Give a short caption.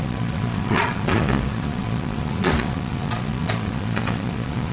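Objects being handled on a workbench.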